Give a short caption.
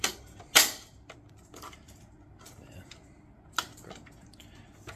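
Scattered clicks and knocks of an HP Engage receipt printer's removable cover being turned around and fitted back onto the printer body.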